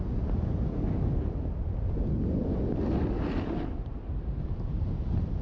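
Wind buffeting the microphone of a snowboarder's camera as he rides downhill, a steady low rumble mixed with the hiss of the board sliding over snow. The snow noise swells for about a second and a half around the middle, as the board digs in on a turn.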